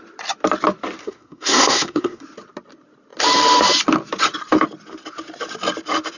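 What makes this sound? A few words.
plywood panels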